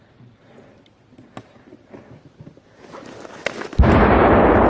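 A mortar firing close by: one sudden heavy boom about four seconds in, followed by a long echo that slowly fades. Before it, rustling of movement through grass.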